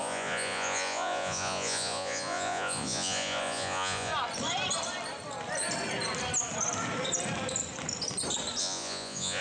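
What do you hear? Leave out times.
Basketball dribbling and bouncing on a hardwood gym floor during live play, with players' and spectators' voices calling out, all echoing in the gym.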